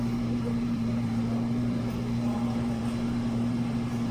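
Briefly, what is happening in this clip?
A steady low machine hum with two unchanging tones, under faint voices in the room.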